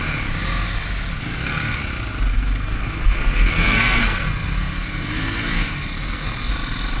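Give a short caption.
ATV engine running on a trail ride, its pitch rising and falling with the throttle.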